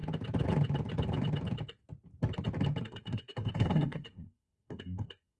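Plastic gears of a toy teaching clock clicking rapidly as its hands are turned by hand, in three runs with short pauses between them, the last one brief.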